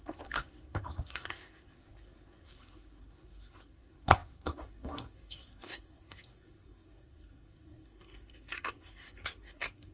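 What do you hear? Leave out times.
Scissors snipping paper in short, scattered cuts.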